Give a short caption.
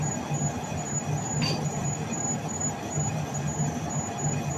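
Steady kitchen hum with a low drone while a pot of miki noodle soup boils under a glass lid on a gas burner.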